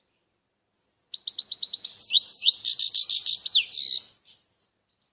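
Male French canary singing one phrase of about three seconds, starting about one and a half seconds in. The phrase is a quick run of repeated notes, then a few sweeping whistles, then a faster trill that stops abruptly.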